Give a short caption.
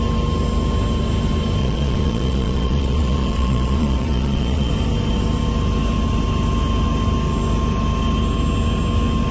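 Steady engine drone inside a small aircraft's cabin in flight: a deep, even rumble with a few steady whining tones over it, unchanging throughout.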